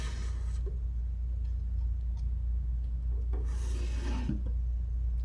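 Sliding glass draft-shield door of a Mettler Toledo AE200 analytical balance scraping along its track twice, about a second each time; the second slide ends in a sharp click as the door shuts. A steady low hum runs underneath.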